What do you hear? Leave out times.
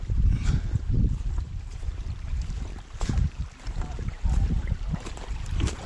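Wind buffeting the microphone in uneven gusts, over the faint running of a small, shallow stream, with a few scattered clicks.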